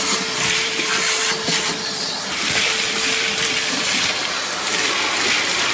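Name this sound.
vacuum cleaner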